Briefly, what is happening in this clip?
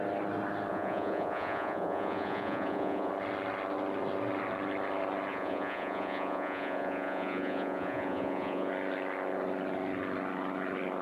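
Hughes 300 light helicopter in flight: its four-cylinder piston engine and rotors make a steady, even drone with a hum of several steady pitches.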